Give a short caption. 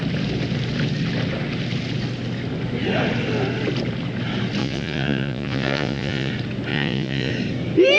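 Water splashing in a swimming pool as a swimmer paddles on an inflatable float, over a steady low hum.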